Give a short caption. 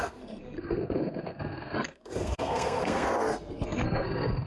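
Skateboard wheels rolling on concrete and the board scraping along a bowl's coping, a steady rushing noise that cuts off abruptly a few times between short clips.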